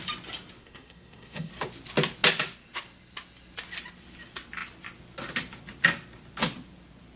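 Scattered, irregularly spaced clicks and light knocks of hands handling things on a stereo shelf.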